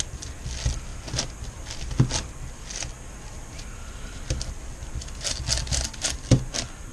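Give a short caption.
Plastic layers of a MoYu Meilong 10x10x10 cube clicking and clacking as it is turned one-handed while the centers are built: an uneven run of quick clicks with a few louder clacks.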